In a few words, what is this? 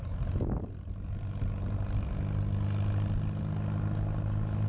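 tractor engine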